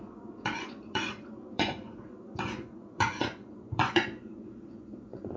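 Metal spoon clinking and scraping against a plate while scooping food, about half a dozen sharp clinks in a row starting about half a second in.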